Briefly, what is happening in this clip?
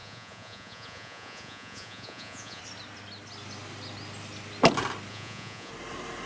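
Paper rustling and small handling clicks.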